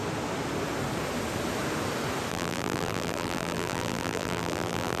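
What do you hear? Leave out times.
Steady rushing noise of a fountain's running water.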